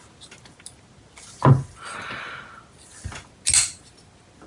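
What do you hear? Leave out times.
Sparse clicks and light taps of small metal tools and folding-knife parts being handled during reassembly.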